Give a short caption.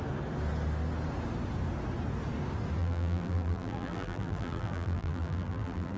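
Loud, steady road traffic noise with a heavy low rumble.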